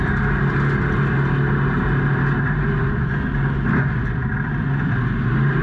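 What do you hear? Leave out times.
Off-road race vehicle engine running hard at high revs, its pitch stepping up and down as it accelerates and eases off.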